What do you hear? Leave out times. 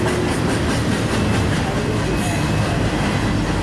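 Intermodal freight cars carrying semi-trailers and containers rolling past at close range: a steady rumble of steel wheels on rail.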